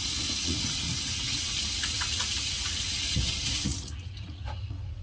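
Tap running water into a sink, a steady rush that is turned off about three and a half seconds in, with a few light knocks while it runs.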